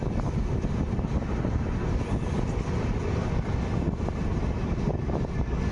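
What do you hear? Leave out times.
Steady low rumble of a moving vehicle, with no distinct events.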